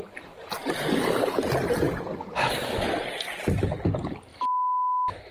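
Kayak paddle strokes splashing and swishing through moving river water. About four and a half seconds in, a steady beep of about half a second replaces all other sound: a censor bleep over a swear word.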